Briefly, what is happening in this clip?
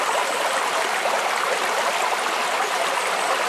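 Shallow woodland stream running over rocks and small rocky steps, a steady, even rush of water.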